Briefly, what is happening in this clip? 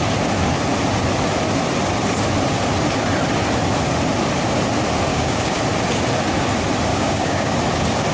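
Steady rushing of a shallow river flowing over rocks, an even unbroken wash of water noise.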